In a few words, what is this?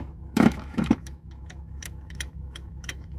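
ratchet wrench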